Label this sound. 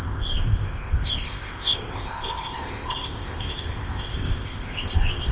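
bird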